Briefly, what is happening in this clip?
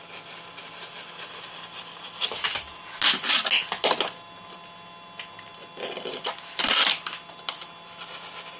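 Small hand tools handled on a plywood board: pencil scratches along a steel ruler, masking tape pressed down and trimmed with a craft knife, and light metallic clinks as tools are moved and set down.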